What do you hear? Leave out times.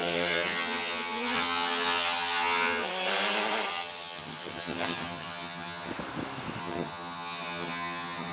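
Dirt bike engines revving and accelerating, their pitch climbing and dropping back again and again as they ride past.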